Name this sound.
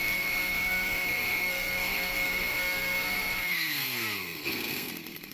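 brush cutter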